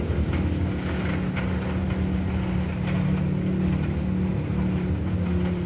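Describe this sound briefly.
A motor engine running steadily.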